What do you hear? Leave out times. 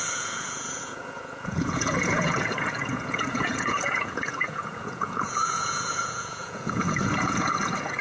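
Scuba diver breathing through a regulator underwater: each breath is a short hiss on the inhale.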